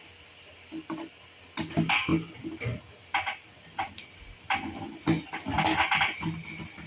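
Irregular light clicks and scrapes of a hand screwdriver turning small screws down into a motorcycle carburetor's diaphragm cover, with some clicks bunched together about a third of the way in and again after the middle.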